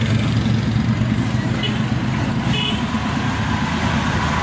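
Vehicle engine running steadily under road and traffic noise, with two short high chirps about two and three seconds in.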